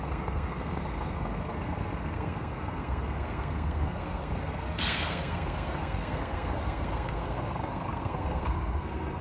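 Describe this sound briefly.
Scania K440 coach's 13-litre six-cylinder diesel running steadily at low speed while the double-decker coach manoeuvres.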